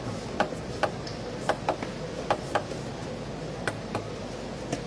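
Table tennis ball clicking sharply about nine times at irregular intervals, several in quick pairs, as it is bounced between points, over a steady background hum in the hall.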